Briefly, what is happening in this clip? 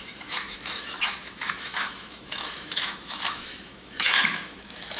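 Chef's knife cutting around the stem and core of a green bell pepper on a plastic cutting board: a run of short crisp crunches and scrapes.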